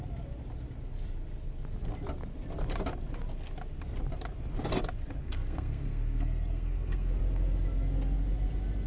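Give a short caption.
Car cabin sound while driving slowly: a steady low engine and road rumble.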